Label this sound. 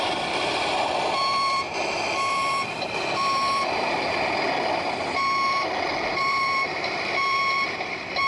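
reversing beeper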